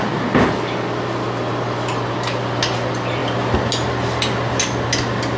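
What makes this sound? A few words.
cookware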